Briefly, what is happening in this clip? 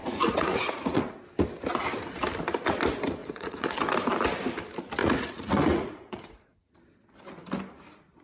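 Clear plastic packaging bag crinkling and rustling as it is pulled off a toy RC truck by hand, with many sharp clicks and a few knocks of the plastic truck on the hard floor.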